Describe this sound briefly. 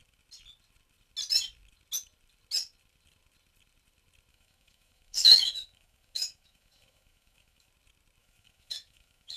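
A flock of rosy-faced lovebirds calling: short, high-pitched chirps and squawks in busy flurries, with a few quieter spells between them.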